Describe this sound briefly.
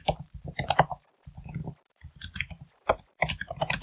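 Typing on a computer keyboard: quick, irregular key clicks in short runs with brief pauses between them.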